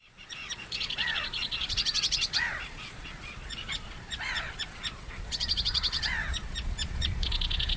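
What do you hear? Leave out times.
A steady hiss fades out, and after a brief silence several songbirds sing, with rapid trills and short slurred notes overlapping.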